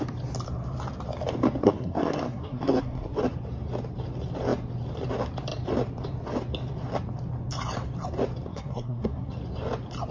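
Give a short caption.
Close-miked mouth crunching and chewing of refrozen powdery snow ice.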